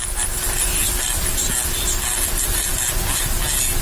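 1959 GE P805A transistor radio powered up after a coupling capacitor was replaced, giving hiss and irregular crackling static with a faint steady tone under it and no station coming through: the set is still not working right.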